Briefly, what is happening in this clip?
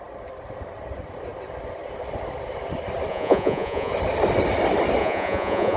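A Class 156 Sprinter two-car diesel multiple unit approaching and passing.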